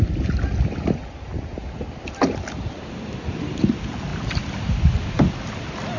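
Kayak paddling on a river: paddle blades dipping and splashing, with short splashes and drips every second or so over a low wind rumble on the microphone.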